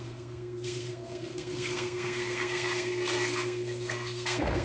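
A single loud knock about four and a half seconds in, over a steady low hum, from work on a metal-framed window.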